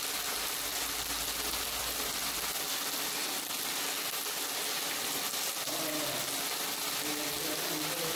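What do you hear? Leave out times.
Pieces of chilli-and-salt-marinated tuna deep-frying in hot oil: a steady sizzle as more pieces are dropped in by hand.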